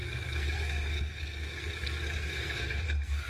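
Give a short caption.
Mud-drag vehicle's engine running at idle close to the microphone, a loud steady low drone with small rises and falls in revs.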